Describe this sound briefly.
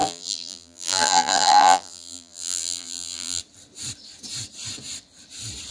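Dishes being washed by hand: metal pots, lids and plates clattering and scraping against each other, with water splashing and pouring between the clatters.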